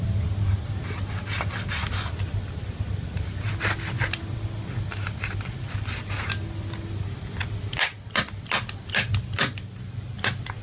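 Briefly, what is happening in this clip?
Kitchen knife chopping raw chicken feet on a wooden cutting board.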